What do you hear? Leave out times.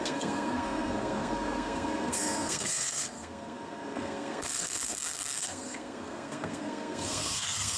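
A power drill boring through a steel strip, running in several long bursts with a brief sag in pitch under load.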